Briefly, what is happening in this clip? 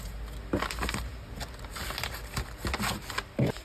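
Clear plastic sleeves and paper packaging bags crinkling and rustling in the hands, with many sharp crackles and taps as the packets are handled and a bag is folded shut.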